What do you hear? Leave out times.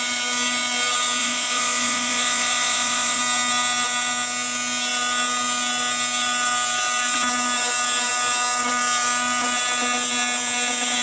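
A few clicks and rustles of a triangular 80-grit sanding sheet being handled.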